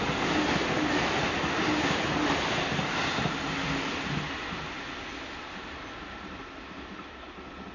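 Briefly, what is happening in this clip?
Electric commuter train passing close by on the line.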